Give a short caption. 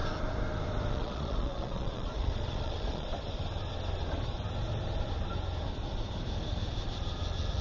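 Motorcycle engine running steadily under way, with wind rushing over the rider-worn microphone.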